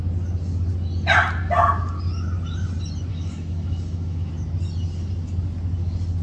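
A dog barking twice in quick succession about a second in, over a steady low hum.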